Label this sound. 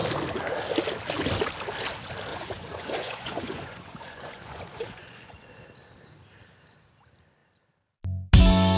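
wading water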